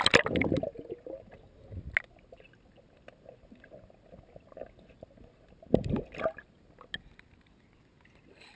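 Swimming-pool water splashing as a waterproof camera goes under the surface, then the muffled, dull sound of being underwater with the highs cut off. A second splash comes about six seconds in as it breaks the surface again.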